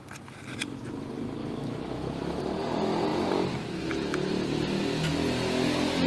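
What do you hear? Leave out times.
A motor vehicle's engine passing by.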